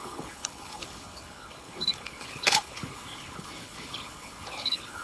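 Two camera shutter clicks, one about two and a half seconds in and one near the end, each shortly after a short high beep, over faint scattered bird chirps.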